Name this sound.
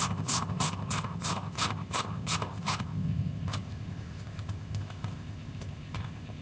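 hose clamp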